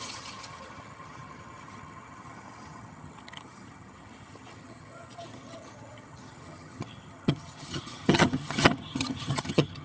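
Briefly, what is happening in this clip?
Three bursts of sharp knocks and clatter from handling a wooden dog kennel.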